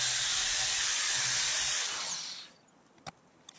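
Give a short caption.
Angle grinder cutting into the tube of an old bicycle frame, running in several long stretches broken by brief stops.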